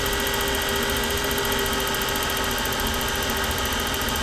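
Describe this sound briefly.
Steady hum and hiss with several held tones, unchanging throughout: machine or electrical noise, not sound from the filmed scene.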